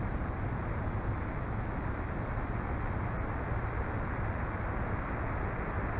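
Onboard sound of a Falcon 1 rocket climbing under its first-stage Merlin engine: a steady, even rumble, heaviest in the low end.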